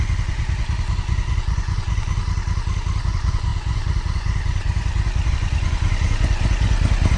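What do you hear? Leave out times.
Honda CRF1000L Africa Twin's parallel-twin engine idling through a Leovince LV One slip-on exhaust.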